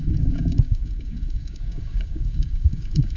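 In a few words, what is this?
water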